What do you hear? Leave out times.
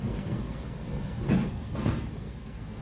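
ET2M electric multiple unit running between stations: a steady rumble of wheels on rail.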